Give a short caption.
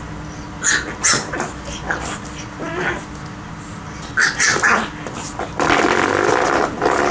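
A pug puppy flicking a spring doorstop with its paws and mouth.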